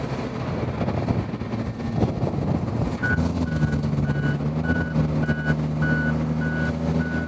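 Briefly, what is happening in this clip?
Diesel engines of land-clearing machinery such as a wheel loader running steadily.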